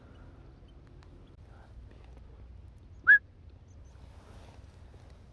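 A single short, sharp, rising whistled chirp about three seconds in, much louder than the faint steady background around it.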